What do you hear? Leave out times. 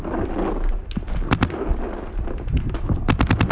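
Paintball marker firing: a few scattered shots early on.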